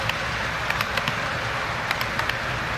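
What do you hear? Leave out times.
Model railroad freight cars rolling along the track.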